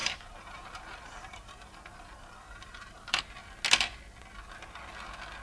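A glass marble rolling along the plastic track of a Galt Super Marble Run, a faint rolling rattle broken by three sharp plastic clicks: one near the start, then two about three and three and a half seconds in. It ends circling in the run's plastic funnel bowl.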